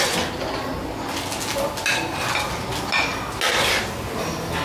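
A utensil scraping and clanking against a steel wok as stir-fried pickled bamboo shoots and beef are dished out onto a plate: about five sharp metallic clanks and scrapes.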